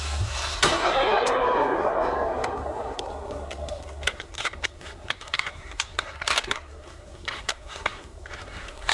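A single shot from a Desert Tech MDRx bullpup rifle about half a second in, followed by a long rolling echo. Then small clicks and clacks as the rifle is tilted and worked by hand after it stops firing, with a round stuck inside.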